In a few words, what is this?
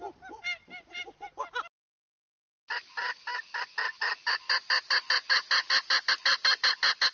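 poultry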